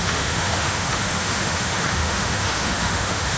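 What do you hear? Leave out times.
Steady splashing of water as a boy swims across a pool, his arms and kicking legs churning the surface.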